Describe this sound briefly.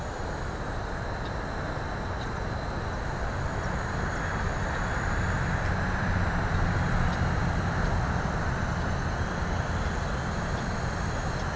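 eSky Big Lama coaxial electric RC helicopter in flight, its motors and rotors giving a thin high whine that wavers up and down in pitch over a steady low rumble of noise.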